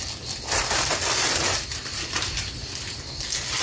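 A plastic bag crinkling quietly and irregularly as it is handled for packing dried thyme, with a sharper crackle just before the end.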